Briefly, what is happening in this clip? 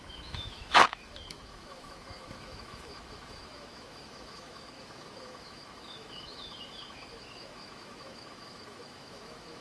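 Insects trilling outdoors, a steady high-pitched pulsing trill with a weaker lower tone beneath it and a few brief chirps.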